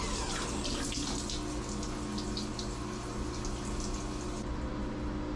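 Flood coolant pouring and splashing onto a CNC mill's table inside the enclosure, over the machine's steady hum. The coolant flow cuts off near the end.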